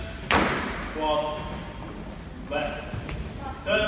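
A drill squad's feet stamping down together once, about half a second in: a single sharp crash that rings on in the large hall. Short shouted drill calls follow, about a second and a half apart.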